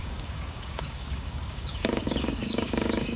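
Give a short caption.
Outdoor ambience: a low rumble of wind on the microphone, with small birds chirping on and off.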